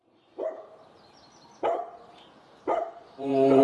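A dog barking three times, about a second apart, each bark short and fading out. Near the end a man's voice begins a low, steady Pali chant.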